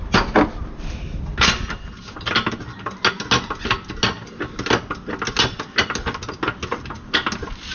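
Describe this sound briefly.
Hand socket ratchet clicking in runs on the front suspension bolts.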